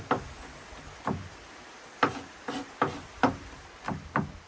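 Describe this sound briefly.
Chef's knife chopping garlic cloves on a wooden cutting board.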